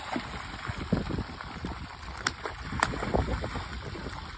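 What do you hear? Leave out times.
Wind buffeting the microphone over water pouring from an outlet pipe into a pond, with a few short sharp clicks and splashes as live sturgeon are tossed into the water.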